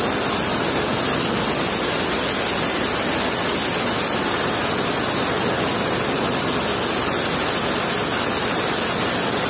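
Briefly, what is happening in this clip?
Tractor-driven threshing machine running steadily while threshing sesame stalks.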